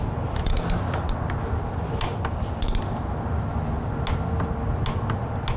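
Socket wrench ratchet clicking in short runs of a few clicks, then single clicks, as a motorcycle water pump drain bolt is run in and torqued to 12 newton metres.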